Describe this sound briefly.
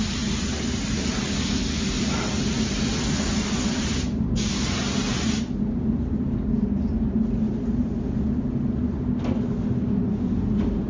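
Compressed-air paint spray gun hissing steadily as it sprays paint.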